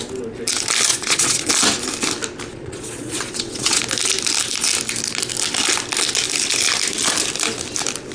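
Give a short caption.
Foil trading-card pack wrappers being torn open and crinkled in the hands, an irregular crackling and rustling with a few short pauses.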